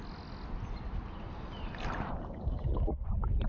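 River water lapping and splashing at a camera held at the surface, then muffled underwater gurgling and rumble with small bubbly clicks once the camera goes under, about three seconds in.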